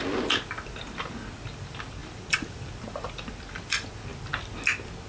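A person eating ice cream off a metal spoon: quiet mouth and chewing sounds, with a handful of sharp clicks scattered through.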